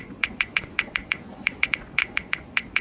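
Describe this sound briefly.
iPhone on-screen keyboard clicks as a message is typed.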